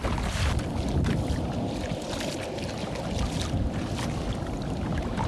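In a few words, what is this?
wind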